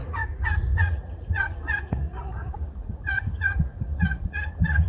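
Farmyard poultry calling: two runs of short, repeated call notes, about three a second, with a pause between them, over a low rumble.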